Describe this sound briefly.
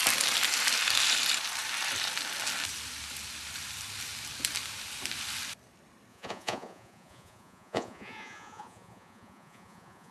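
Egg-dipped gimbap slices frying in oil in a pan.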